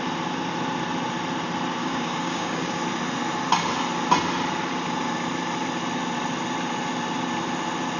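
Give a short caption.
SANY truck-mounted concrete boom pump's diesel engine running steadily to drive the pump.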